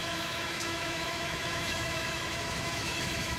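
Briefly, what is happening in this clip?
Freight train of coal cars rolling past close by: steel wheels clattering over the rail joints in a rapid clickety-clack, with a steady ringing squeal from the wheels on the rail.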